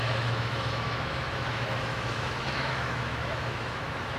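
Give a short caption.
EMD F59PHI diesel locomotive and its passenger train running past a grade crossing and pulling away, with a low engine rumble and wheel noise that fade steadily as the train recedes.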